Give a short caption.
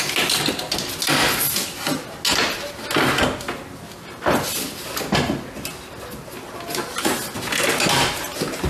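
Irregular clattering and knocking of metal and plastic parts as a car's AC condenser is worked down into place in front of the radiator, its pegs being lined up with the mounting holes.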